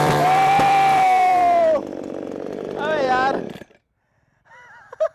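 Two-stroke petrol chainsaw running at full throttle for about two seconds, then the throttle is let off and the engine speed falls away. Voices follow, with a short silence before bursts of laughter near the end.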